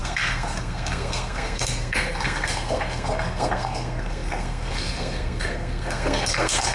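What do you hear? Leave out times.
German Shepherd puppy lapping water from a stainless steel bowl.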